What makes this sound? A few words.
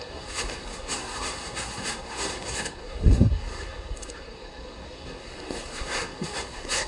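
scraping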